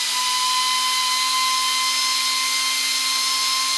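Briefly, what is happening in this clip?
Pneumatic die grinder on an air hose.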